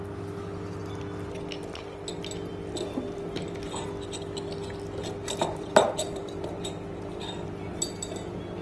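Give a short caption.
Sharp clinks of a small spoon and white dish knocking on a wooden table as two cats eat from the dish.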